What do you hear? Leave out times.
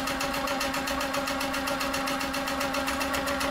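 Handi Quilter Capri sit-down quilting machine running steadily while free-motion quilting.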